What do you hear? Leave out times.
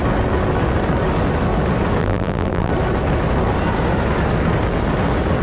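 Rigid inflatable boat running at speed: a loud, steady rush of wind buffeting the microphone, mixed with engine and water noise.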